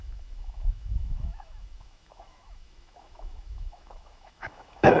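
Wind buffeting the microphone with a low rumble, then near the end a quick pair of loud goose honks and a third just after.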